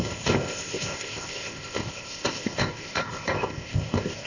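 Ginger, garlic, spring onion and lemongrass sizzling in hot coconut oil while being stirred, a utensil clicking and scraping against the pan two or three times a second.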